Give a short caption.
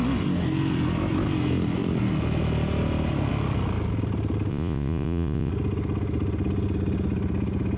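Dirt bike engine running under the rider, revs rising and falling on a rough trail.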